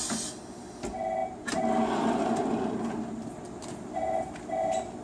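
Heat-sealing blister packing machine going through a sealing cycle: a short hiss at the start, a stretch of mechanical rumble about two seconds in, and four short beeps in two pairs.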